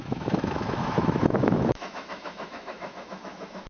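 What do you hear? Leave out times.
Wind buffeting the microphone on the open top deck of a moving bus, with the bus engine running underneath in uneven gusts.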